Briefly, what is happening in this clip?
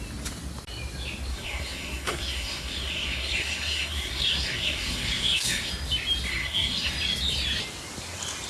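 A dense chorus of many small birds chirping and twittering, with a few sharp clicks.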